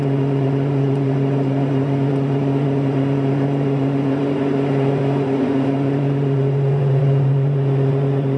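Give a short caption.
Cabin drone of a Cessna Conquest twin turboprop in cruise: a steady, even hum from its engines and propellers.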